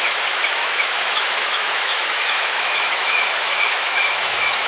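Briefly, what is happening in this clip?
Steady rush of flowing river water, with small birds calling over it.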